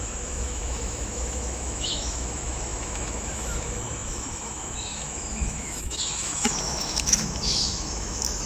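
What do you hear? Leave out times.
Steady high-pitched insect drone, with short bird chirps scattered throughout and a low rumble underneath.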